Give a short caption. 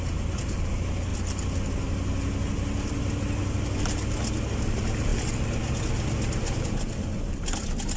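Engine and tyre-on-road noise heard from inside a moving car's cabin: a steady low rumble, with a faint engine hum that drifts a little in pitch.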